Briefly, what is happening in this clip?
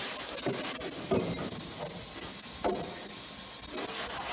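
Light knocks and scrapes of loose, cut trunk-floor sheet metal being handled and pulled free, a few times, over a faint steady hiss.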